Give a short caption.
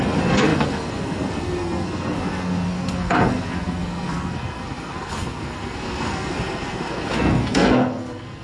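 Diesel engines of heavy earthmoving machinery (dump trucks and a bulldozer) running steadily.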